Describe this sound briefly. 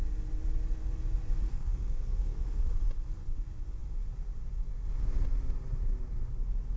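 Supercharged BMW E46 M3's straight-six running at speed on track, its note slowly rising and falling, under a heavy low rumble of wind and road noise.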